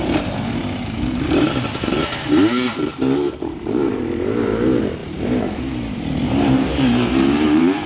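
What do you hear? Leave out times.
Enduro motorcycle engines revving up and down again and again, the pitch rising and falling with each blip of the throttle.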